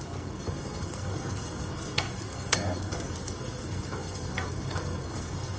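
Spinach sizzling in a non-stick frying pan as it is stirred with a wooden spatula, the spatula knocking lightly against the pan a few times.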